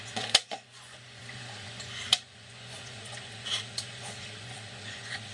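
Chopsticks and spoons knocking against ceramic bowls and mugs while people eat, with several sharp clicks, the clearest about one second and two seconds in, over a steady low hum.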